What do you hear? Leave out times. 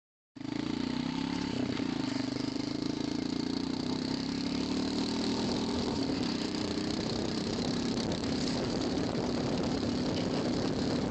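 Engine of a vehicle towing a sled, running steadily with small shifts in pitch.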